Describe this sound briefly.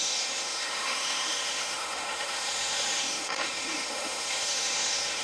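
Steady summer outdoor ambience of a high insect chorus, buzzing and wavering.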